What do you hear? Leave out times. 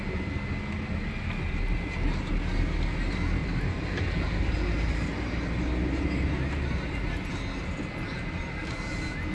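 Car cabin noise while driving: a steady low rumble of engine and road.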